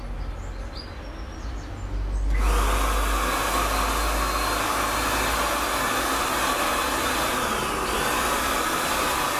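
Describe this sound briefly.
Handheld electric paint spray gun.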